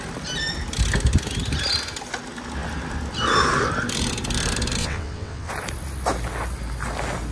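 Road bicycle riding along, with the freewheel ticking in short runs over a low rumble of wind and tyres. A brief higher-pitched sound comes about three and a half seconds in.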